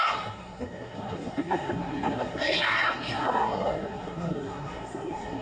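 Indistinct chatter of several people in a large room, broken by two loud, high-pitched voice calls: one right at the start lasting under a second, and a shorter one about two and a half seconds in.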